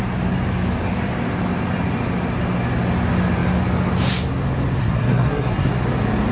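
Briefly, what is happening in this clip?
GO Transit bilevel passenger coaches rolling past on the platform track, a steady rumble of wheels on rail.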